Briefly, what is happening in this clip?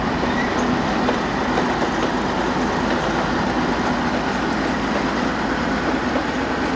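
Class 58 diesel-electric locomotive, with its Ruston-Paxman V12 diesel engine, hauling a long train of HAA coal hopper wagons past.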